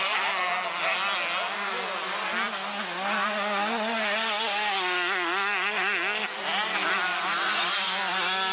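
Several two-stroke motocross bikes racing, their engines revving up and down, with several engine notes overlapping.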